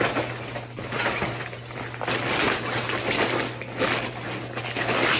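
Rustling, crinkling and small irregular knocks as a fabric backpack is rummaged through and items are pulled out of it, over a steady low hum.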